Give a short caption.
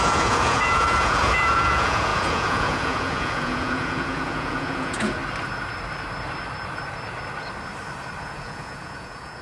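Railroad crossing warning bell ringing in a steady repeating chime as a Mugunghwa-ho passenger train hauled by an electric locomotive passes over the crossing.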